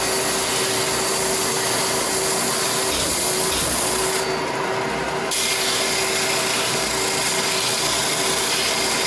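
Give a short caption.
Ridgid EB4424 oscillating edge belt/spindle sander running steadily, a wooden block pressed against its oscillating sanding belt, with a dust-extraction vacuum drawing through the hose on its dust port.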